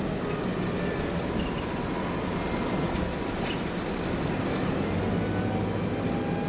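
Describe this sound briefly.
Inside the cabin of a 1994 TMC RTS bus: the Detroit Diesel Series 50 engine and Allison VR-731 automatic transmission run with a steady drone and a whine.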